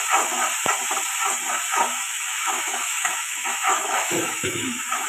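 Mustard paste sizzling in hot oil in a wok while a spatula stirs and scrapes it. A steady hiss lies under repeated short scrapes, a few a second, with one sharp click about half a second in.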